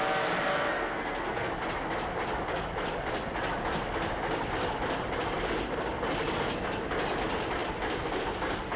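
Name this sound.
train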